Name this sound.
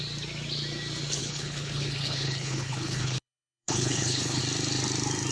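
motor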